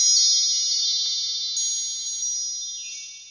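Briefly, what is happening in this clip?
High tinkling chimes over a sustained shimmer of high ringing tones.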